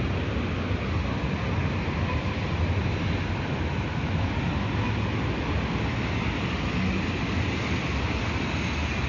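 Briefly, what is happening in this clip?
Steady city street traffic noise: cars driving past on the road alongside the pavement.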